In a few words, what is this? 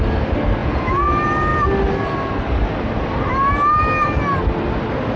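cat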